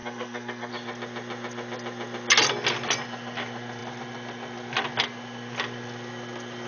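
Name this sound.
deli slicer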